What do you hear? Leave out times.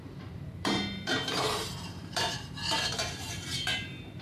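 Wire-mesh strainer clinking and scraping against a stainless steel saucepan as boiled drumstick pieces are scooped out of the water. Several sharp metallic clinks, each with a brief ring.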